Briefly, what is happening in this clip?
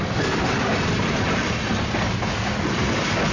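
CSX tank cars rolling over a railroad diamond crossing, the wheels clattering across the crossing's rail gaps.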